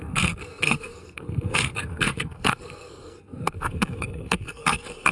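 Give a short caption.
Scuba diver breathing through a regulator underwater.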